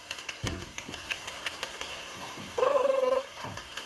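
A single pitched animal call about three seconds in, lasting about half a second and steady in pitch. Before it come light scattered clicks and taps of hands working a mixture in a steel bowl.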